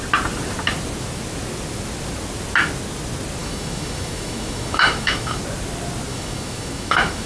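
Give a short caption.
A spoon clinking and tapping against a bowl as herb marinade is spooned out.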